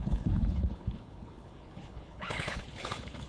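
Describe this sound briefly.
Footsteps and rustling of a person moving over rough ground. A few dull thumps come first.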